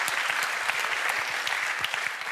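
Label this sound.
audience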